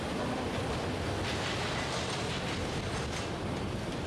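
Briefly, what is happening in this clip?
Autorack cars of a freight train rolling past, a steady rumble and clatter of steel wheels on the rails.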